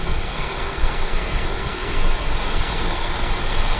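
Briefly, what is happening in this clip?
Motorcycle engine running as it rides through traffic, its pitch rising and falling with the throttle, under a heavy low rumble of wind buffeting the action camera's built-in microphone.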